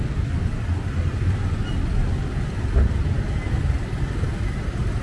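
Street traffic heard from a vehicle driving through city traffic: a steady low engine and road rumble, with one brief thump about three seconds in.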